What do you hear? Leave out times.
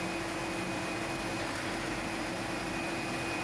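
Polar paper-cutting system running, a steady whirring machine hum with a low and a high steady tone, and a few light clicks.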